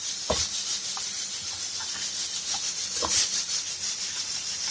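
Cut raw plantain pieces dropped into an open aluminium pressure cooker of vegetables: a few soft knocks and rustles, the loudest about three seconds in, over a steady hiss.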